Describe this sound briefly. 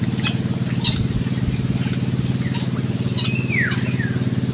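A steady low engine drone.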